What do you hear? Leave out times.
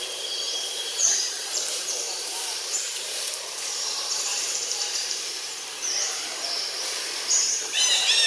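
Forest ambience full of short, high bird chirps and calls.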